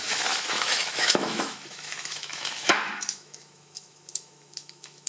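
Packaging rustling as a padded, plastic-lined bag is pulled about, then a sharp clack and a run of light metallic clicks and clinks as small locks and their keys are handled.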